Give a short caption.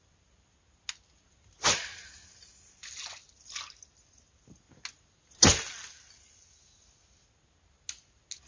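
Scattered sharp clicks and knocks from a fishing rod and reel being worked and cast while frozen.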